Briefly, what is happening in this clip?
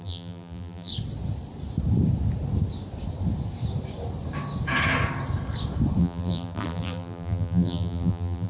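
Small birds chirping over and over, over a low rumble of wind and handling noise.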